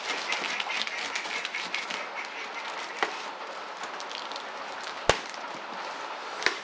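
Knife slitting packing tape along the seam of a cardboard box: a crackling, scratchy scrape of tape and cardboard, with a few sharp clicks in the second half.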